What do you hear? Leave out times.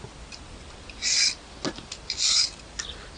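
A hand vegetable peeler scraping down a raw carrot in short repeated strokes, shaving it into long thin ribbons.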